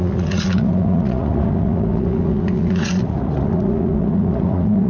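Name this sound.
car engine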